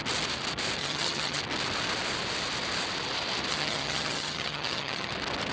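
Sandstorm wind blowing hard over the microphone: a loud, steady rushing noise.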